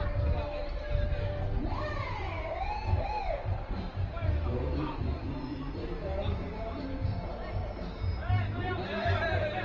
Wedding Banquet, The weather is very hot